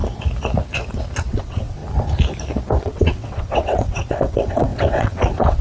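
Close-miked chewing of a mouthful of soft castella sponge cake with the mouth closed: quiet, irregular wet mouth clicks and smacks, a little busier over the last couple of seconds.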